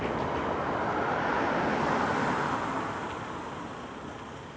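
A car driving past close by, its tyre and engine noise swelling to a peak about two seconds in, then fading as it moves off down the road.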